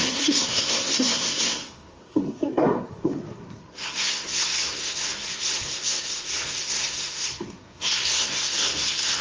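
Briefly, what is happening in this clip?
Hand scuff-sanding of epoxy-coated, painted wooden framing pieces with sandpaper.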